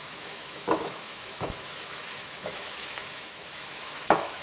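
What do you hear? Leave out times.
Diced onions and garlic sizzling in hot oil in a nonstick frying pan while being stirred with a spatula, which knocks and scrapes against the pan a few times.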